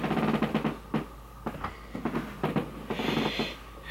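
Handling noise from the recording camera being moved and knocked: a rattling scrape for about the first second, then a few separate knocks and clicks, with a short rustle just after three seconds.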